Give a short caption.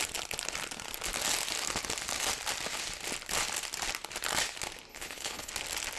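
Clear plastic packaging crinkling and crackling without a break as it is opened and handled, with a few sharper crackles. This is the outer bag of a diamond painting kit, holding strips of sealed drill bags.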